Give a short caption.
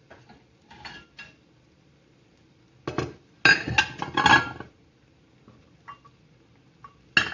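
Ceramic plates, a saucer and a cup clattering and clinking as they are set down and stacked on a granite countertop, in several short bursts.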